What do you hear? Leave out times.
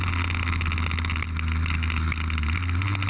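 Lambretta cut-down scooter's two-stroke RB20 engine heard from on board while lapping.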